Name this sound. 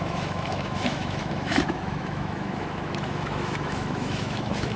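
rooster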